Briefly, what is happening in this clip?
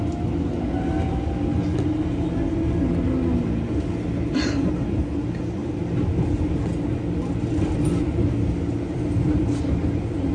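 KRL Commuter Line electric train running, heard from inside the car: a continuous rumble with motor whine.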